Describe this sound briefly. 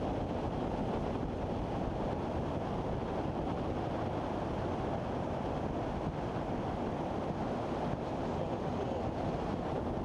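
Bass boat running across the lake under outboard power: steady wind noise on the microphone over the engine and rushing water.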